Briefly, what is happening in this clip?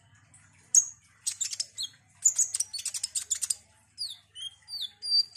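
A male kolibri ninja sunbird singing a fast, high-pitched run of chirps, sweeps and trills in bursts.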